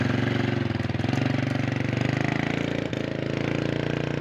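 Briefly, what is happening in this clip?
Motorcycle engine running under a load of oil palm fruit bunches.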